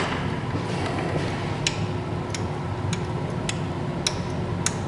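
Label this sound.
steering damper adjuster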